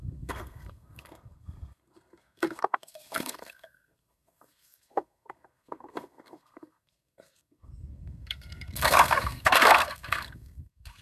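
Feet splashing through shallow muddy water, loudest about nine seconds in, with scattered knocks and clicks of plastic bottles and a plastic tub being handled, and a low rumble at the start and again near the end.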